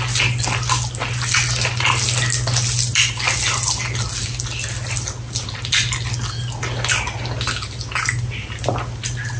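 Wet, sticky clicks and squelches of a bare hand mashing rice with potato bharta and dal, mixed with close-miked chewing. A steady low hum runs underneath.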